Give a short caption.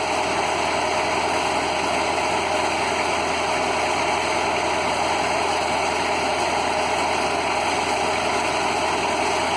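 Portable band sawmill's engine running steadily at a constant speed.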